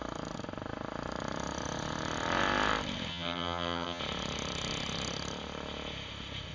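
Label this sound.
motorcycle engine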